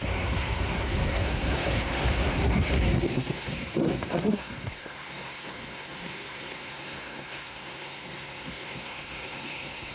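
Shantui DH17C2 bulldozer's diesel engine running with a steady hiss. It is louder for a few seconds through the middle, with a few surges as it works, then settles to a steadier level.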